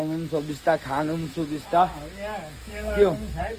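Food sizzling in a pan on a gas stove, faint under a man's talking.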